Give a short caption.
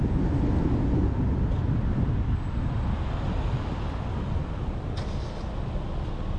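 A car driving on an open road: steady low road and engine noise with wind rushing, swelling briefly a few times.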